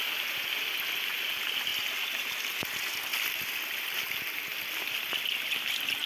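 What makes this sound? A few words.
water trickle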